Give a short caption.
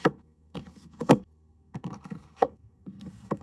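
Makeup products and containers being set down and slotted into a white vanity organiser: irregular light taps, clicks and knocks of small items against hard surfaces, with some rubbing and scraping.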